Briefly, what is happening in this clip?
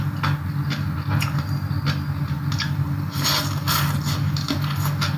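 Close-up chewing of crunchy shredded green papaya salad (som tam), a run of crisp crackling crunches and mouth clicks, over a steady low hum.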